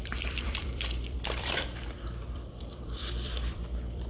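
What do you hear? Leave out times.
A man chewing a mouthful of fried chicken breast, with scattered wet smacks and crunches of the breading at an irregular pace, over a steady low hum.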